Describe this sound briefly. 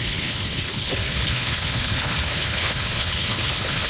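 Surfperch frying in a hot cast-iron skillet.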